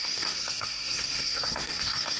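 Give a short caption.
A steady, high-pitched chorus of insects, crickets or cicadas, drones on throughout. Scattered sharp clicks and snaps come in a few short clusters over it.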